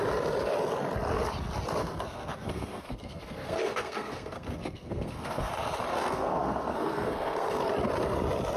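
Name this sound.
skateboard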